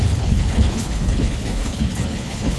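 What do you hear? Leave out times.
Car interior noise while driving on a rain-soaked road: a steady low rumble of tyres on the wet road with rain hissing on the windshield, and a couple of brief sharp ticks.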